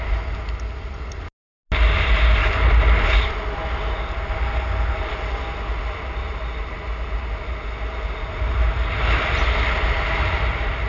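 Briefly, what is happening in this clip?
Wind noise from airflow over the microphone of a camera on a paraglider in flight: a steady low rush that swells and eases.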